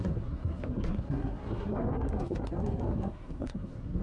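Wind buffeting a phone's microphone outdoors: a steady rumbling noise, with a few short clicks over it.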